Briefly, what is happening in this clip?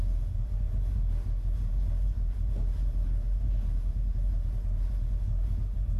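Deep, steady bass rumble from a film's opening soundtrack, played loud through a Klipsch R10SW subwoofer refitted with a Martin Logan Dynamo 700W driver and picked up by a microphone in the room.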